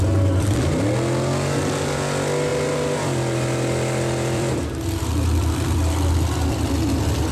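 Big-block engine of a Mazda-bodied mega truck revving hard as the truck sits stuck in deep mud with its tyres spinning. The revs climb about a second in and hold high, then drop a step. About two-thirds of the way through they fall away to a low rumble.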